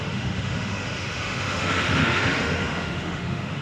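Road traffic passing close by on a rough, partly unpaved road: a steady rumble of a truck's and motorcycles' engines, with a louder rush as a vehicle goes by about halfway through.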